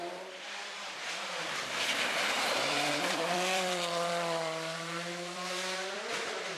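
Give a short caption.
Rally cars passing one after another at speed on a loose gravel stage, three passes in all. Each engine note climbs and drops sharply as the driver works through the revs and gears, over the hiss of tyres on gravel.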